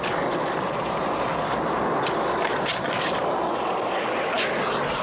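Skateboard wheels rolling fast over rough asphalt: a steady, loud rolling rumble, with a few short clicks.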